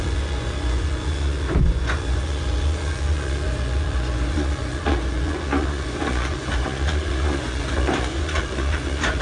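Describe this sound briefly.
Hydraulic excavator working: its diesel engine runs steadily while the machine digs.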